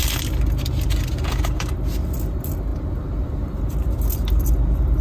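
Light handling noise of a metal keyring on a lanyard: a few faint clicks and clinks, one sharper click about one and a half seconds in, over a low steady hum.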